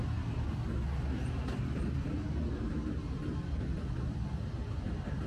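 Road traffic on a busy city street: cars and a bus passing, giving a steady low rumble.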